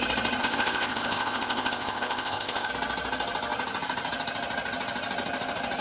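A small machine running with a fast, even mechanical rattle and a steady hum, cutting off abruptly near the end.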